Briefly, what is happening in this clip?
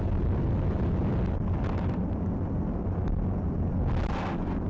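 Gale-force wind buffeting the microphone over the steady drone of a lifeboat's engines, with repeated hissing surges of wind-driven spray and breaking sea.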